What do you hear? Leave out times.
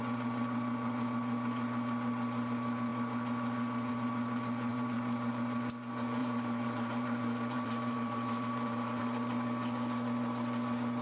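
Grizzly gear-head metal lathe running with its spindle turning a rifle barrel blank, geared for cutting 12 threads per inch.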